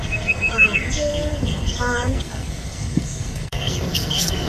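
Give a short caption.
Birds calling.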